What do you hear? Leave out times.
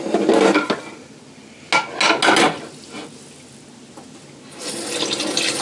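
A few scattered sharp clicks and knocks.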